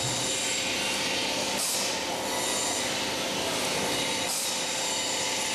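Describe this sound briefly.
Plastic apron making machine running.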